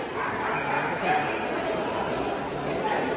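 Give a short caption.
A dog barking amid the chatter of a crowd in a large indoor hall.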